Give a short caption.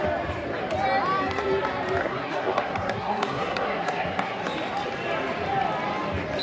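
Gymnasium crowd noise at a basketball game: many spectators talking and shouting at once.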